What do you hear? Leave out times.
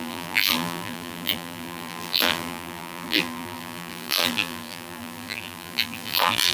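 Tarot cards being handled at a table.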